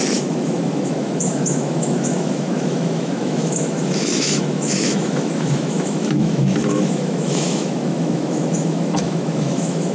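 Soft rustling and brushing of a hunter's clothing and gear as he shifts in a treestand, with a few faint high chirps and small knocks over a steady low hiss.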